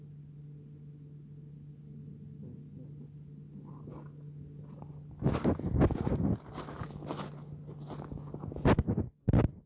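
A steady low hum, then, from about five seconds in, loud knocks and rustling from the camera's microphone being handled and carried, with two more sharp knocks near the end.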